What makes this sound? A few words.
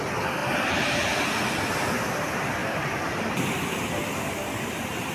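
sea waves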